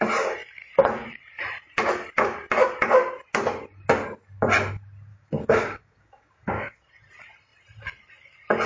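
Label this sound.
spatula on wok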